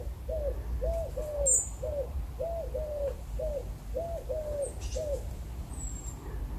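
A wood pigeon cooing: phrases of low, soft coos that stop about five and a half seconds in. A small bird gives a brief high chirp about one and a half seconds in.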